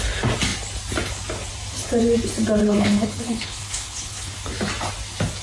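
A soft voice speaking briefly about one and a half seconds in, with a few light clicks from handling in the kitchen over a low steady hum.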